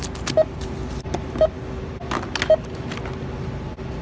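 NCR self-checkout barcode scanner beeping three times, about a second apart, as items are scanned. Between the beeps, plastic blister packaging crinkles and clicks in the hand.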